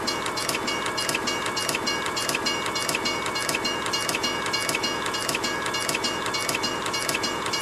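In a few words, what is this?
train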